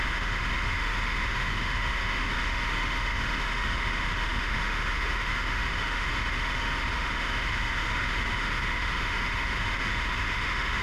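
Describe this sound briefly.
Helicopter in steady flight, heard from inside the cabin: an even engine and rotor drone with a constant high whine.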